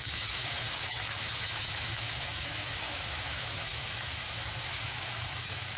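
Chopped onion sizzling steadily in hot oil in a frying pan, with one faint click about a second in.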